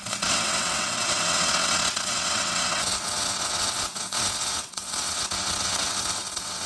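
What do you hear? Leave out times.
Gas-shielded MIG welder arcing as brackets are welded onto a steel rear axle housing: a few short tack bursts.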